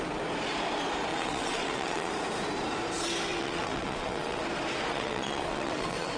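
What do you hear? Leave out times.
R46 subway train pulling into an underground station.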